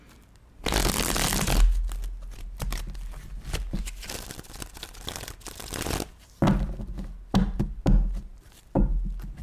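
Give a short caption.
A tarot deck being shuffled by hand.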